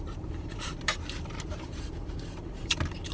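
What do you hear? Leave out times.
A fork scraping and clicking against a styrofoam takeout container while someone chews food, with a few sharp clicks, over a low steady hum.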